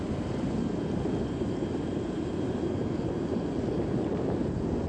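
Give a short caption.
Motorcycle running steadily at cruising speed, its engine drone mixed with a constant rush of wind and road noise from riding.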